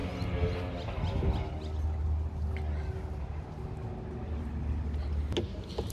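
Parking-lot ambience: a steady low rumble with faint voices, ending in a single sharp click about five and a half seconds in as a car door is unlatched.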